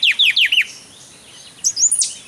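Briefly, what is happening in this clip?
Songbird calling.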